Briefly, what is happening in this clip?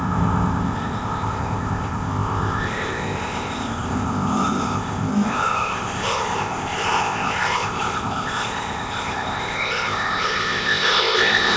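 iFlight Archer X5 FPV quadcopter's motors and propellers buzzing in flight, the pitch wavering up and down constantly with throttle changes.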